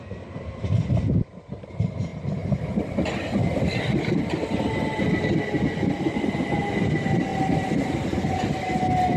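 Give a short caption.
Southern Class 377 Electrostar electric train running in along the platform: wheels rumbling and knocking over the rails.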